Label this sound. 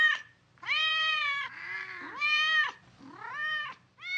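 cat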